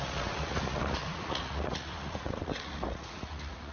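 Low rumble of wind buffeting the microphone, with several short knocks scattered through it.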